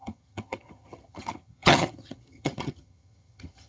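Plastic VHS cassettes and cases being handled: a string of small clicks and knocks, the loudest about two seconds in.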